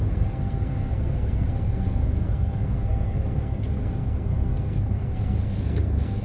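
Steady low mechanical hum with a rumble and a faint steady whine over it, the kind of sound an idling engine or running machine makes.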